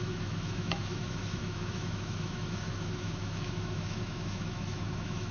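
Grated carrot and onion sizzling in hot oil in a frying pan while a wooden spatula stirs and scrapes through them, over a steady low hum.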